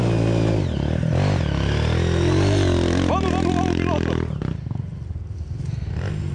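Dirt-bike engine revving hard, its pitch rising and falling, as the bike climbs a steep loose-dirt trail; about four and a half seconds in it drops to a lower, steadier running. A brief high call cuts through about three and a half seconds in.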